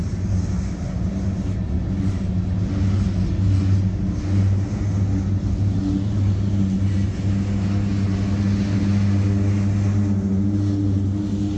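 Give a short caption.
Freight cars of a manifest train, covered hoppers and tank cars, rolling past at steady speed: a continuous rumble of steel wheels on rail with a steady low hum.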